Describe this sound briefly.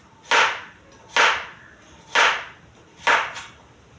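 Kitchen knife chopping through a vegetable onto a plastic cutting board.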